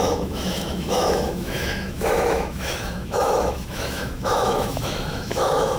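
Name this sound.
breathing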